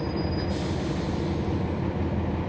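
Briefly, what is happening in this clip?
Cabin sound aboard a NABI 40-SFW transit bus with its Cummins ISL9 inline-six diesel running: a steady engine drone and rumble.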